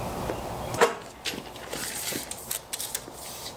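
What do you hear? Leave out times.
A steel tape measure being handled and its blade pulled out over a wooden board.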